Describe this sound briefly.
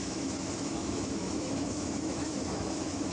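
Inside an MTR M-Train electric multiple unit running at speed through a tunnel: steady wheel-on-rail running noise with a hiss and a low hum, holding level.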